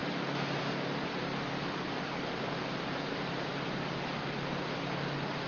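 Steady fan or air-conditioning noise: an even rush with a low hum underneath, unchanging throughout.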